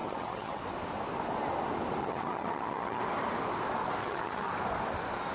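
Steady outdoor rushing noise that swells a second or two in and eases off near the end.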